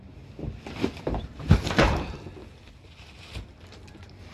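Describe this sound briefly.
Large cardboard shipping box being handled: rustling, scraping and thumps in two bursts.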